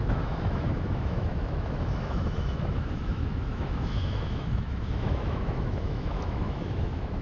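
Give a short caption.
Wind buffeting the microphone, a steady low rumble, as from riding a bicycle at speed.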